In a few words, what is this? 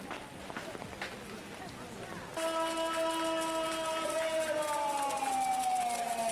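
starting horn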